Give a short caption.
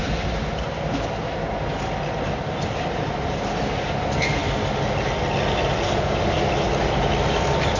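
Diesel-electric freight locomotives of the Housatonic Railroad approaching and passing at low speed, their engines growing steadily louder as they draw close, with a few sharp clicks from the train along the way.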